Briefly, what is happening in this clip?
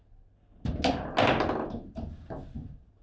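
Foosball table in play: an irregular run of sharp knocks and clacks as the rod figures strike and trap the ball and the rods bang against the table, with several much louder hits among them.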